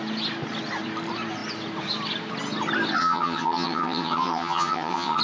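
Wild birds calling in the trees: a steady scatter of high chirps, joined about halfway through by louder, lower warbling notes that glide up and down. A faint steady low hum runs underneath.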